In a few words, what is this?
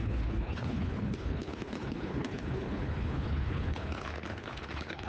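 fireworks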